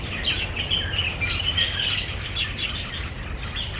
Birds singing, sound of the waves, In the park, In the woods
Zoom H2n MS +XY
Penghu County, Husi Township, 澎20鄉道, 21 October 2014